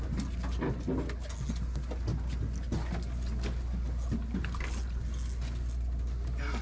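Steady low drone of a sportfishing boat's engine running, with scattered short clicks and knocks on top.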